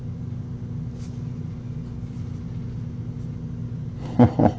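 A steady low hum of room noise, with a few sharp taps and knocks near the end as trading cards are set down and stacked on a tabletop.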